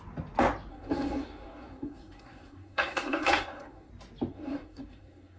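Wooden serving tray set down on a painted wooden side table with a sharp knock about half a second in, then a short clatter of wooden utensils and tableware being arranged on it a few seconds later, followed by a few lighter taps.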